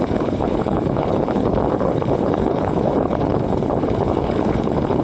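Steady, loud wind noise buffeting the camera microphone.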